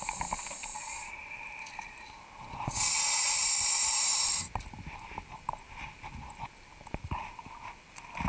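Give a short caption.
Underwater sound of a rebreather diver's gear: a steady hiss.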